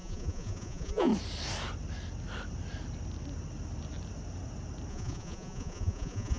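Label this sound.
breathing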